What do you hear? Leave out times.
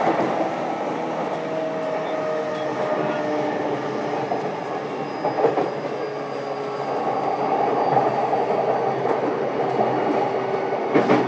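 JR East E233-series electric train heard from inside a motor car while running, with steady tones from the inverter and traction motors under the rumble of the wheels.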